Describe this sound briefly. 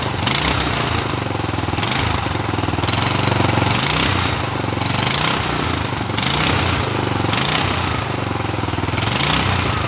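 Go-kart's small engine running cold, its muffler clearing out melted snow and water.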